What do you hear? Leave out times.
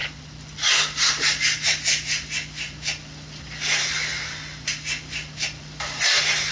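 A man's quick, heavy breaths heard through a baby monitor over its steady electrical hum.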